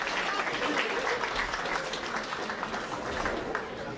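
Audience applauding steadily, easing off a little near the end.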